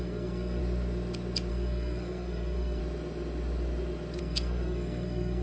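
Industrial sewing machine's clutch motor humming steadily while the machine stands idle, the hum swelling and fading about once a second. Two quick pairs of light clicks come from thread snips cutting off thread ends.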